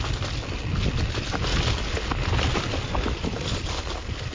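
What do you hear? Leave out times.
Mountain bike ridden down a dirt enduro trail: tyres rolling over the ground and the bike rattling and knocking over bumps, with wind buffeting the microphone.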